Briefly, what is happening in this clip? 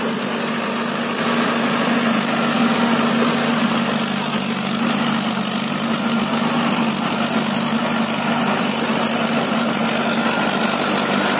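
Mahindra Arjun 555 DI tractor's four-cylinder diesel engine running steadily as the tractor works through deep mud.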